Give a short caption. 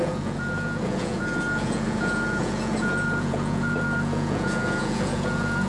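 Komatsu D85EX-15 bulldozer's six-cylinder diesel engine running steadily, its note shifting slightly a few times.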